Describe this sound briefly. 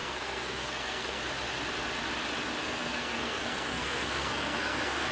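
A DB class 612 diesel multiple unit running over a level crossing.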